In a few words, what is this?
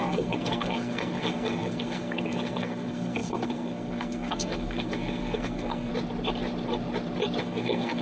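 noodle slurping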